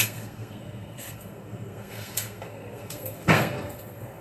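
A steel plate knocking against a stone kitchen counter as it is handled: a short clink right at the start and one louder knock about three and a half seconds in, over a low steady hum.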